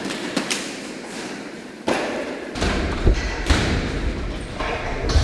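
Punches and kicks landing on a hanging heavy punching bag: a handful of dull thumps, irregularly spaced.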